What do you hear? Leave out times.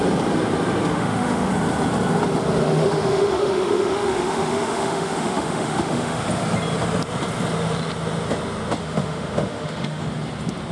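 Class 221 Super Voyager diesel-electric train pulling away, its underfloor diesel engines running under power with wheels clicking over rail joints. The sound fades gradually as the train draws off.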